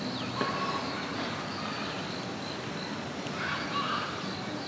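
Outdoor background noise with faint, indistinct voices and a few short, high falling bird chirps.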